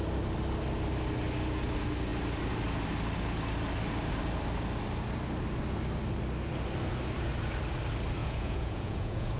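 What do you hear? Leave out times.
Go-kart engine running hard on a lap, heard onboard.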